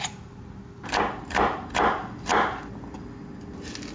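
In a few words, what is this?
knife chopping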